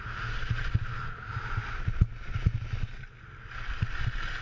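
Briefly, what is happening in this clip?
Skis scraping and carving over groomed snow through a run of turns.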